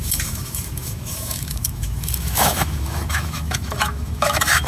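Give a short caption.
Scattered clicks and scrapes of a wrench and small-engine parts being handled.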